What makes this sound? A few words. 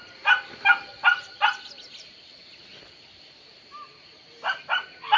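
dog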